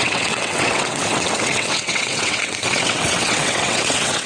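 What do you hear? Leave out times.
Heavy rain falling steadily, pattering on an umbrella overhead, with runoff pouring and splashing from a roof drain spout onto a wet concrete floor.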